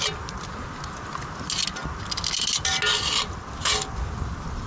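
Metal tongs scraping the inside of a cast iron Dutch oven in a handful of short strokes, busiest in the middle, as greasy leftovers are scraped out into a plastic tub.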